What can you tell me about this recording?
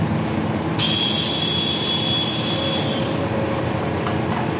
Sound effects > Vehicles
VEHCnst Street Construction Cement Mixer Truck Loud Whistle Usi Pro AB JackChildress RambleRecordings 002
This is the sound of a loud whistle from a cement mixer while it was pouring cement for a street repair. This was recorded in downtown Kansas City, Missouri in early September around 13:00h. This was recorded on a Sony PCM A-10. My mics are a pair of Uši Pros, mounted on a stereo bar in an AB configuration on a small tripod. The mics were placed in an open window facing the street where some road construction was happening. The audio was lightly processed in Logic Pro, The weather was in the low 20s celsius, dry, and clear.